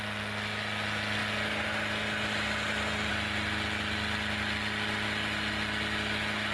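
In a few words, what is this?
tractor engine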